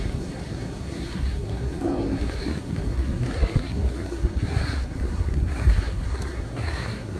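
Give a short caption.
Ginger domestic cat purring.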